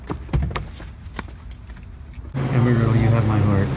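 A few light clicks and knocks, then about two and a half seconds in an abrupt change to a louder steady low hum with a voice or singing over it.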